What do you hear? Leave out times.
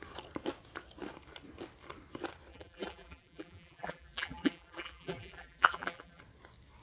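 Biting and chewing crispy deep-fried snacks (gorengan: battered tofu and vegetable fritters), a dense, irregular run of crisp crunches with chewing between them.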